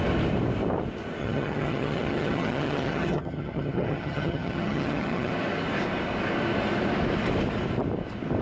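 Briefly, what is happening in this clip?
Lifting machinery of a steel bascule railway bridge running as the leaf moves: a steady mechanical rumble and hum.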